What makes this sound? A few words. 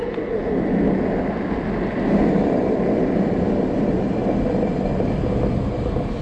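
vehicle horn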